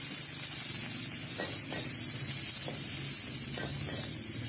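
Julienned ginger and lemongrass sizzling in hot oil in a steel wok, over a steady hiss. A metal spatula stirs them, scraping the pan and knocking against it several times.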